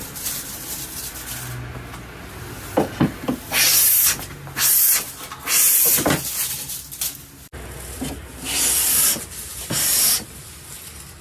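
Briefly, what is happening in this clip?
Plane blade being sharpened on a drill-driven whetstone jig.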